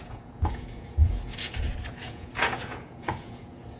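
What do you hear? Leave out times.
Paper pages of a paperback book being turned and smoothed by hand: several short, soft rustles and rubs.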